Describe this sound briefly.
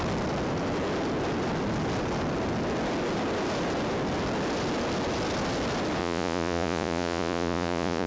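Steady, very loud wind buffeting on the microphone of a moving Can-Am Spyder, mixed with its engine and road noise.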